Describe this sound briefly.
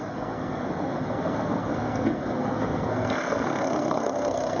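Tractor-PTO-driven disc wood chipper (Teknamotor Skorpion 250 RG-2/90) running under load as logs are fed through its tracked infeed into the cutting disc, a dense steady machine noise that wavers in pitch.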